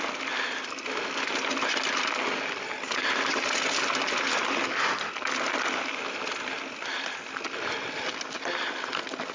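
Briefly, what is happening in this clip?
Mountain bike riding fast down a dirt and rock singletrack: tyres crunching over loose gravel and rock while the frame and chain rattle and clatter over the bumps, with many sharp knocks.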